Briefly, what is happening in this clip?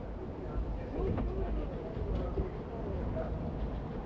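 Log flume boat moving along its water channel: a steady low rumble with rushing water, and faint voices in the background.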